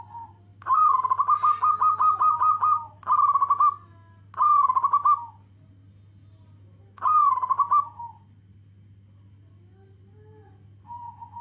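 Zebra dove (perkutut) cooing: a long run of quick, rippling pulsed notes about half a second in, then three shorter phrases over the next few seconds and a faint one near the end. A steady low hum sits underneath.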